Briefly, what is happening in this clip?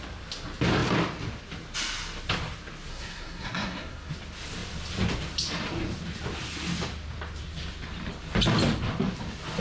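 Goods being handled at a truck: a series of knocks and bangs of doors and crates over a steady low engine hum.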